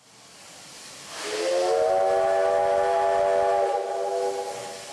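Soviet Er-class 0-10-0 steam locomotive hissing steam, then sounding its steam whistle for departure: one long blast of several tones at once, lasting about two and a half seconds, sliding up slightly as it opens. Steam hiss carries on under and after it.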